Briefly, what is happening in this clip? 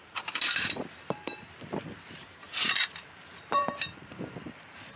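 Steel pipes clanking and scraping against each other as they are pulled from a scrap pile, with three louder clatters and several short clinks that ring on briefly.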